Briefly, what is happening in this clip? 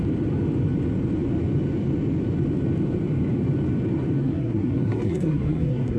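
Cabin noise inside a Boeing 737-800 in flight: the steady rush of airflow and drone of the CFM56 jet engines.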